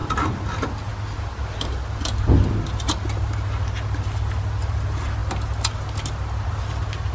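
Light metallic clinks and taps as the cleaned wire-screen element of a Caterpillar D2 air cleaner is turned and handled, with one duller knock about two and a half seconds in, over a steady low rumble.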